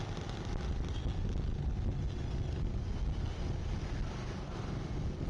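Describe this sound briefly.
Motorbike engine running while riding in heavy traffic, mixed with the engines of the cars, jeepneys and motorbikes around it, over a steady low rumble.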